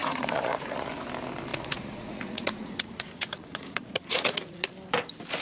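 Plastic bags and a mesh produce bag crinkling and rustling as a gloved hand rummages through trash in a dumpster, with many sharp crackles through the middle and end, over a steady low hum.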